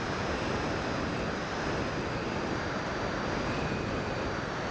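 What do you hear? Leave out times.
Onboard sound of an FPV model aircraft in flight: a steady rush of wind over the airframe and microphone, with a high motor-and-propeller whine.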